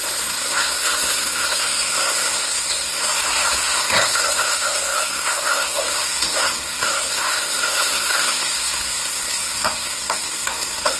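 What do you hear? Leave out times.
Chopped onions sizzling as they fry in a metal pot, stirred and scraped with a metal spoon that clicks against the pot now and then.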